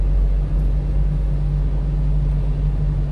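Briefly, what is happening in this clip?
Steady low drone of a small truck's engine and road noise heard inside the cab while it drives slowly in city traffic, with faint voices at times.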